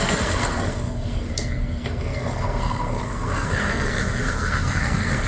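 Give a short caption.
Z scale model diesel locomotive running steadily around the track: the faint whir of its small electric motor and the patter of its wheels on the rails.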